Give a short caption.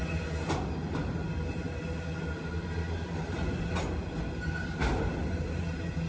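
Freight train of hopper wagons rolling past, a steady rumble with irregular clacks and clunks of wheels over the rail joints.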